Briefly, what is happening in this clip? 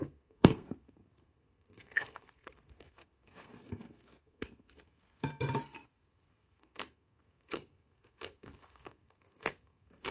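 Hands squishing, stretching and poking a large mass of glossy slime.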